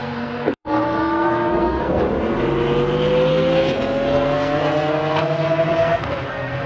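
Lamborghini Aventador's V12 at full throttle, engine note rising through a gear, dropping back at an upshift, then climbing in one long pull before another upshift near the end. Before a brief break in the sound about half a second in, another Lamborghini engine runs at a steady pitch.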